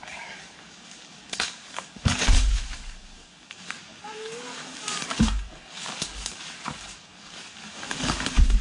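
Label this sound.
log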